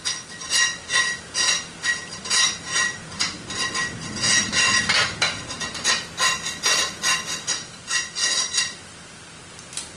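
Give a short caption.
Hand file rasping on the edge of a thin metal printer plate in rapid short strokes, the plate ringing with a high metallic tone under each stroke. The plate is being filed down to ease a tight fit.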